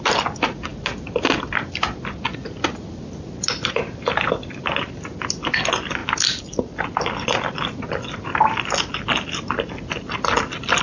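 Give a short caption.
Close-miked chewing of a mouthful of spicy stewed food.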